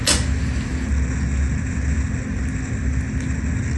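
A steady low room hum with one sharp click about a third of a second in.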